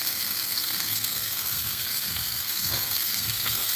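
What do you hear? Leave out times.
A kitchen knife chopping green pepper on a wooden cutting board.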